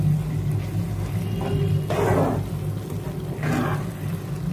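Spatula stirring and scraping thick mushroom curry in a pan, with louder scraping strokes about two seconds in and again near four seconds. A short sharp tap comes just before the end, over a steady low hum.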